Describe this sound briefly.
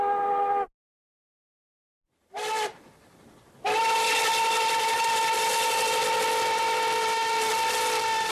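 The cracked whistle of Nickel Plate Road No. 587 steam locomotive.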